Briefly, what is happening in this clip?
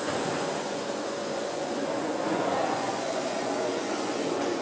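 Electrolux Bolido bagged cylinder vacuum cleaner motor spinning up on its soft start.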